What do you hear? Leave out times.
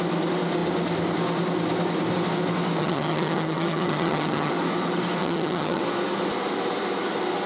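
Two-roll mill for silicone rubber running: a steady, loud mechanical drone from its motor and turning steel rollers.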